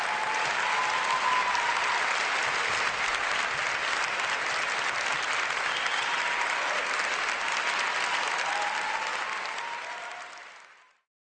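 Concert audience applauding steadily in a hall, with a few faint cheers above the clapping; the applause fades out about ten seconds in.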